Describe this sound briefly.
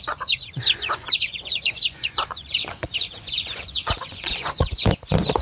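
A brood of chicks peeping without a break, many quick high-pitched cheeps overlapping.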